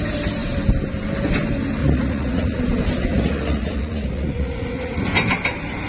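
Diesel engine of a loaded dump truck running steadily as the truck drives along a dirt road, with a wavering hum. A few sharp knocks come near the end.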